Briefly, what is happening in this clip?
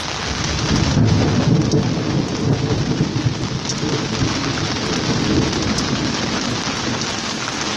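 Steady rain hissing down on the water, with a roll of thunder.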